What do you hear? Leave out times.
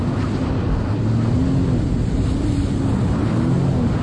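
Sea-Doo jet ski engine running at speed.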